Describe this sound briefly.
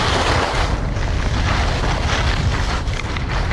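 Wind buffeting the microphone of a skier's camera during a fast downhill run, a steady low rumble.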